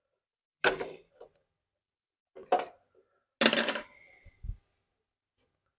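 Small engine parts handled and set down by hand, making three short bursts of clinking and clattering about a half, two and a half and three and a half seconds in, the last the loudest and longest, followed by a brief dull thump.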